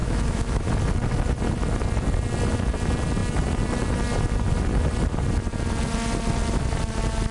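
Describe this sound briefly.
DJI F550 hexacopter's brushless motors and propellers, heard from the onboard camera, running in flight with a buzzing whine whose pitch wavers as the throttle changes. Wind and propeller wash rush over the microphone.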